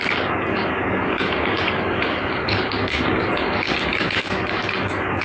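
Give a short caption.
Foil-lined plastic candy sachets crinkled and torn open by hand, in several loud bursts of crackling with small rustles and clicks between.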